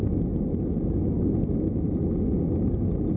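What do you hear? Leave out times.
Steady low rumble heard inside the cabin of an Airbus A320-232 as it taxis, its IAE V2500 turbofan engines at taxi power.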